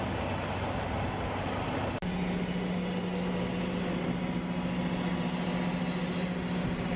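Combine harvester running alongside, a steady low engine drone with a few overtones, heard through a pickup's cab. Before that, steady vehicle and road noise from a gravel road, broken off by a sudden cut about two seconds in.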